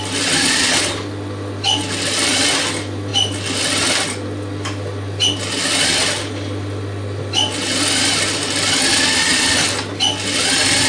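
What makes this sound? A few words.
sewing machine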